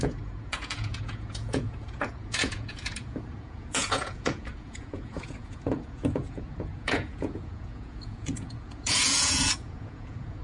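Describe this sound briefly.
Plastic RC car parts and metal hand tools being handled on a table: scattered clicks and knocks.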